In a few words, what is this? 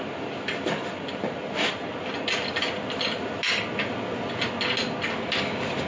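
pipe handling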